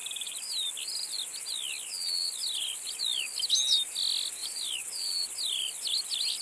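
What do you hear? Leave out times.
Steady high buzz of a meadow insect chorus, with continuous rapid, overlapping chirping birdsong over it.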